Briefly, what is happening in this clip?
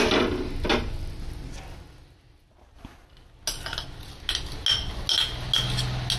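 Kitchen crockery clinking: a steel spoon tapping and scraping on ceramic plates and bowls while seeds and soaked lentils are tipped into a steel pot. Short, ringing clinks come in two runs.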